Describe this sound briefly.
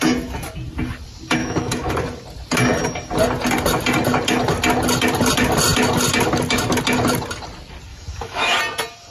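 A ratchet clicking rapidly in three long bursts, with scattered single clicks and knocks in the pauses between.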